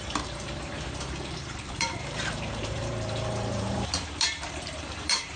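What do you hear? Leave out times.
Metal spoon stirring glass-noodle salad in a stainless steel mixing bowl, with several sharp clinks as the spoon strikes the bowl's side.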